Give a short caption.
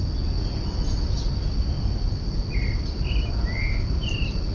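Creamy-bellied thrush (sabiá-poca, Turdus amaurochalinus) singing a run of short, separate warbled notes, over a steady high trill of crickets and other insects.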